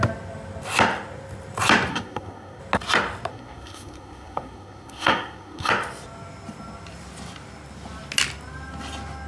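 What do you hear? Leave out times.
Kitchen knife chopping vegetables on a wooden cutting board.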